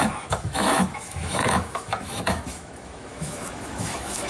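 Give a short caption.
Spokeshave shaving a wooden mallet handle.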